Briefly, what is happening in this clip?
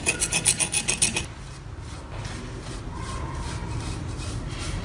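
Metal spatula scraping caked dirt and rust off the cast-iron body of an antique meat grinder, in rapid repeated strokes.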